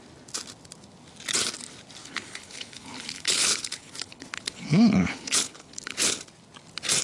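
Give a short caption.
A ferrocerium fire steel scraped hard again and again to throw sparks onto fuzzed birch-bark tinder, about seven rasping strikes at uneven intervals; it takes several strikes before the tinder catches.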